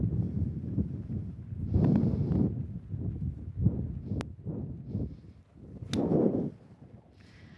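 Gusty wind rumbling on the microphone, with two sharp clicks a little under two seconds apart, as a golf wedge strikes a ball off a range hitting mat.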